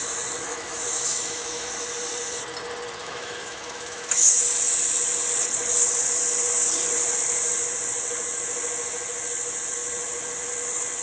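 Abrasive paper rubbing on a maple chalice stem spinning on a Robust wood lathe: a steady sanding hiss, louder from about four and a half seconds in, over the lathe's steady hum.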